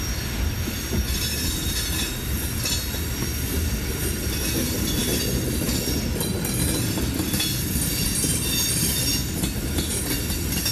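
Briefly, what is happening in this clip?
Coal train's hopper cars rolling across a steel trestle.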